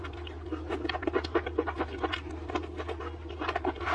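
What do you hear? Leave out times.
Close-miked chewing of spicy braised skewered food.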